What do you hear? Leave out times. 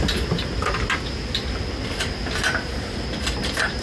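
Scattered metallic clinks and knocks as the Grand Am's 3.4L V6 engine, hanging from an engine hoist, is worked up and out of the engine bay, its parts bumping against the surrounding metal.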